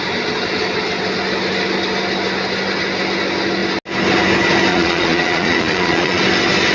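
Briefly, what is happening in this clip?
Sawmill log band saw running and cutting through a teak log: a steady mechanical drone with hiss.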